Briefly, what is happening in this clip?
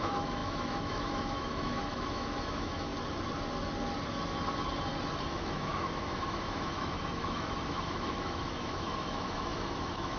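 RMT S-Smart CS 12-13 automatic dual-column bandsaw cutting through a 4-inch 304 stainless steel round bar: steady machine running with a held whine of the blade in the cut.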